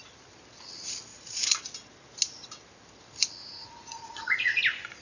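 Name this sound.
dog eating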